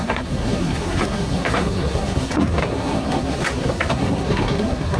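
Steady low rumble of a workboat with wind and water noise, overlaid by irregular sharp clicks and knocks, a few each second, as the mussel line is worked over the side.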